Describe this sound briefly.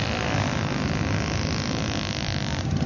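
Several ATV engines running hard as the quads churn through a water pit, with a steady hiss of water spray over the engine drone.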